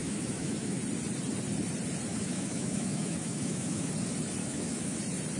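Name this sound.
floodwater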